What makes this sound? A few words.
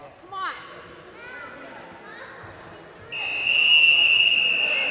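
buzzer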